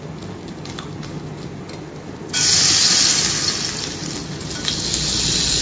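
Sugar-coated lemon slices sizzling as they go into a hot, lightly oiled frying pan to caramelize. The sizzle starts suddenly about two seconds in and grows louder about four and a half seconds in, as a second slice goes in.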